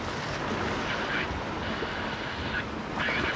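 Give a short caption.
Sea swell washing against the rocks, with wind buffeting the microphone.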